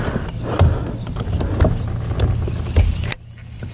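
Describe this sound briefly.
Handling noise from fishing gear near the camera: a handful of separate clicks and knocks from the rod, the baitcasting reel and a hand, over a low steady hum.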